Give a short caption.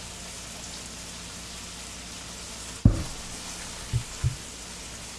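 Beef burger patties sizzling steadily in a frying pan, with a few light knocks and clicks.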